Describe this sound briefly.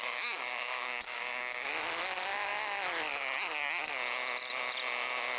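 ATV engine sound played back sped up, so it comes out as a high, buzzy whine whose pitch keeps rising and falling with the throttle.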